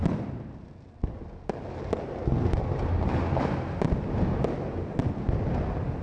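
Aerial fireworks display: a string of sharp booms from shells bursting overhead, about a dozen, irregularly spaced, with a steady rush of noise underneath from about two seconds in.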